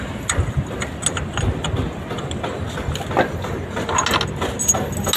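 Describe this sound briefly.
Small metal parts and hand tools clinking during injector fitting.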